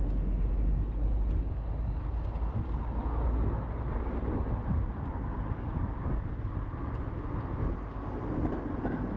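Wind rushing over the microphone of a camera on a moving bicycle, a steady low rumble, with city road traffic, cars running close alongside.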